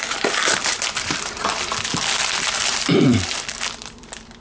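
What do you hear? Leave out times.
Clear plastic bags around leather lighter pouches crinkling and rustling as they are handled, with small clicks and scrapes from the cardboard packaging.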